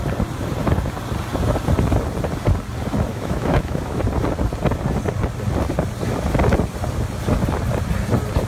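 Motorboats running at speed on open water, recorded from a boat under way: strong wind buffeting on the microphone over engine noise and rushing wake water.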